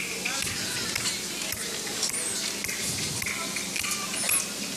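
A steady beat of sharp taps or clicks, about two a second, over a faint background murmur.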